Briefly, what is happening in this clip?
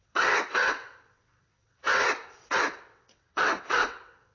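Crow cawing.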